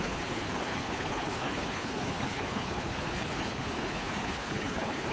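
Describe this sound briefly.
Rushing white water of wide river rapids, a steady, loud hiss of water with no distinct tones.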